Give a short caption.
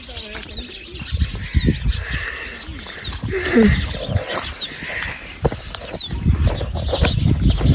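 Livestock bleating calls now and then, with birds chirping and bouts of low rumble on the microphone.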